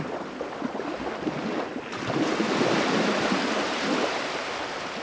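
Ocean waves washing: a steady wash of surf that swells about two seconds in and then slowly eases off.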